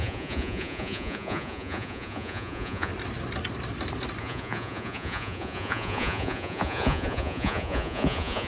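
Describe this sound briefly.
Footsteps walking over a wooden boardwalk and snowy paths: irregular light knocks and scuffs with scattered small clicks.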